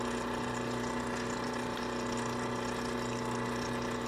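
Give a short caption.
Toy play sink's small electric water pump running steadily with a hum, water trickling from the plastic faucet.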